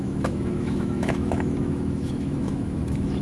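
A few light clicks and snaps from hands picking among tomato plants, over a steady low hum.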